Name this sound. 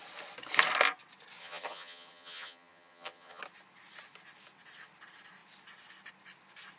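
pen writing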